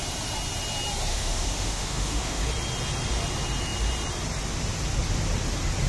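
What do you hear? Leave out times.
Water rushing through a river barrage's sluice gates and spillway channels.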